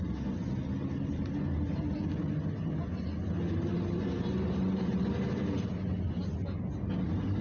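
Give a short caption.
A PAZ 32054 bus's ZMZ-5234 V8 petrol engine, heard from inside the passenger cabin, pulling the bus along, its note rising several times and dropping back as it accelerates through the gears.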